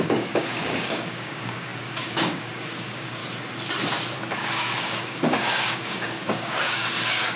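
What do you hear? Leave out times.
Food-stall work sounds: irregular tapping, rustling and clattering over a steady hiss and a faint steady hum.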